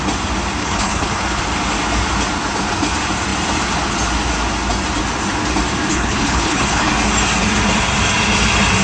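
Loaded tank cars of a freight train rolling past: a steady rumble and rush of steel wheels on rail, growing a little louder near the end.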